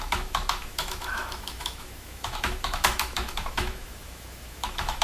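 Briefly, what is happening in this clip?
Typing on a computer keyboard in bursts of quick keystrokes, with short pauses between the bursts.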